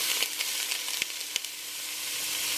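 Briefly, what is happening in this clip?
Ground beef sizzling as it fries in oil in a pot.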